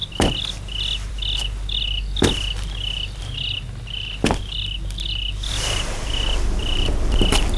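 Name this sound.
cricket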